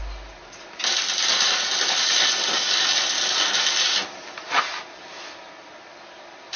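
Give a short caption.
Electric arc welding on steel.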